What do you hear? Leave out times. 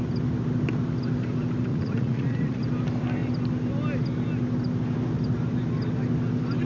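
A steady low mechanical drone, like a running engine, hums throughout.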